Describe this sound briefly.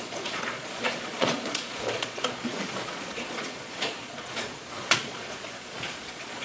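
Low room noise from a seated audience: scattered small knocks, clicks and rustles from people shifting in chairs and handling paper.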